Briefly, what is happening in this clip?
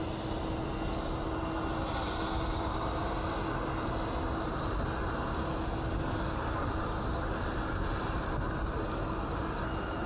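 Steady whine of jet aircraft engines running, several high unchanging tones over a continuous rushing noise, with a crowd's voices chattering underneath.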